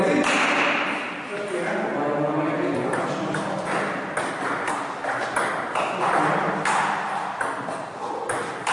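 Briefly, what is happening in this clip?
Table tennis ball knocking back and forth between the bats and the table during rallies, a series of short sharp clicks.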